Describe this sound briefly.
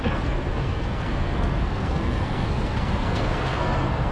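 Road traffic heard from a bicycle riding along a road: a steady low rumble of noise with vehicles swelling past now and then.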